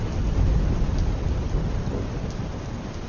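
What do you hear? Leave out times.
Heavy rain pouring steadily, with thunder rolling several times.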